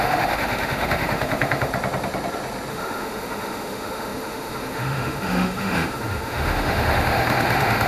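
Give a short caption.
Milling machine end mill taking light cuts across a small round shaft.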